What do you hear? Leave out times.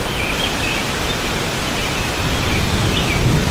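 Birds chirping faintly over quiet outdoor background noise.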